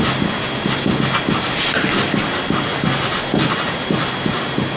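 Pencil writing on paper: faint, short scratching strokes, a few a second.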